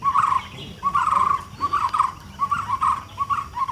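An animal calling over and over: short, slurred calls all at about the same pitch, roughly two a second.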